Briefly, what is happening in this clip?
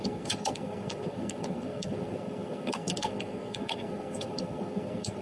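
Scattered, irregular clicks of a computer mouse, some in quick pairs, over a faint steady hum.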